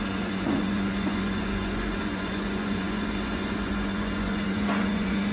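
Steady low mechanical hum of commercial kitchen equipment at a deep fryer, with two faint metal clicks, one about a second in and one near the end.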